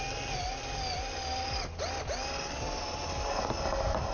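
Cordless drill running steadily, boring a wood bit through a plywood block to open up a hole for a threaded rod. Its whine briefly drops twice, about one and a half to two seconds in, and a few clicks come near the end before the drill stops.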